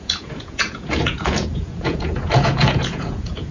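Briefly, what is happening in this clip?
Boiled crawfish shells cracking and peeling in the hands, mixed with close-up chewing. Scattered crackles and clicks run throughout.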